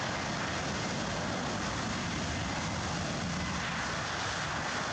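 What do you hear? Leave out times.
Boeing 737-800's CFM56-7B turbofan engines spooling up to takeoff thrust.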